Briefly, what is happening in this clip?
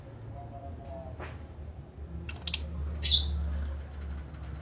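Lovebirds chirping: short, shrill chirps scattered irregularly.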